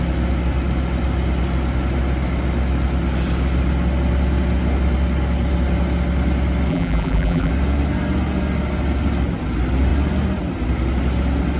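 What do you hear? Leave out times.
Heavy diesel dump truck engines running steadily while the trucks tip their beds.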